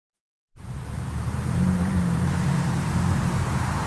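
Road traffic: a steady vehicle engine hum that comes in about a second in, after a moment of silence.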